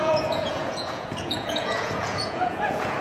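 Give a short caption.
Gym sound of a basketball game: a basketball dribbled on a hardwood court, with short high squeaks of sneakers and voices of players and spectators echoing in a large hall.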